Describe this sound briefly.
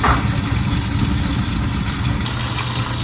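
Pan-fried soup dumplings steam-frying in a covered pan: steady sizzling and bubbling as the added water cooks off under the glass lid.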